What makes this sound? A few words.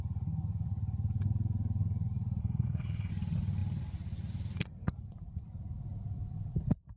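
engine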